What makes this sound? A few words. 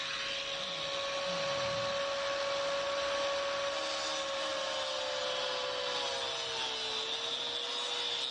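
angle grinder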